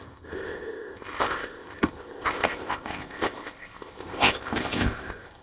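Footsteps on dry leaf litter and twigs: a run of irregular crunches and crackles.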